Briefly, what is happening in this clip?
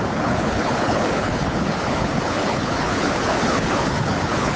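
A loud, steady rushing noise with no speech, its hiss swelling and easing slowly.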